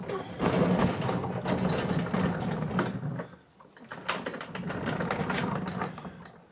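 Castors of a loaded chipboard roller cabinet rolling across a concrete floor with a rumble, in two pushes: one from about half a second in, a second weaker one after a short pause in the middle.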